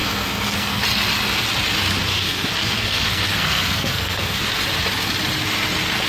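Chicken leg quarters sizzling steadily on a hot grill as an apple cider vinegar mop is brushed onto them, with a few faint ticks.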